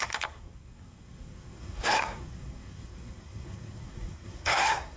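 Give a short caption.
Bubble wrap popping and crackling.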